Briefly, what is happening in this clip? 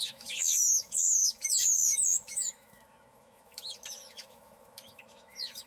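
European starlings calling.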